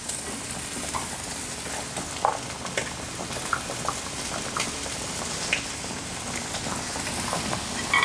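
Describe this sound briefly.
Thin slices of beef sizzling on a tabletop electric grill plate: a steady crackling hiss. A few sharp clicks of chopsticks come through it.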